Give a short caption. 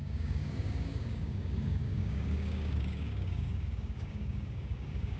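Motor tricycle's engine running under way, heard from inside the passenger cabin over road and traffic noise. The pitch shifts slightly as it changes speed.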